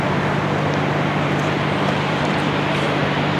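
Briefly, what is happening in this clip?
Steady low mechanical hum at an even level, with a few constant tones over a broad noise bed.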